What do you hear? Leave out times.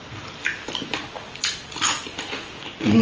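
Wet squelching of curd rice being mixed and scooped by hand on a banana leaf, with lip-smacking and chewing as it is eaten: an irregular run of short wet clicks.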